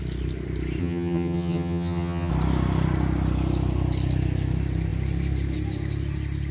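Swiftlets twittering: short high chirps repeating, with a quick run of about seven near the end. Under them a low rumble swells through the middle and fades.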